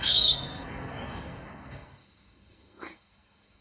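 A single short, high-pitched bird call about a third of a second in, over faint outdoor background noise that cuts out about two seconds in. A brief faint click follows near the three-second mark.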